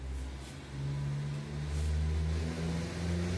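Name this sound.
vehicle engine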